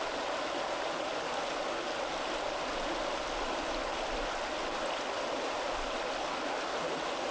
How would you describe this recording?
Rapids streams under the train bridge over Husån. Distant voices from the soundwalk participants discussing herbs and picking wild strawberries. Recording made during soundwalk at World Listening Day, 18th july 2010.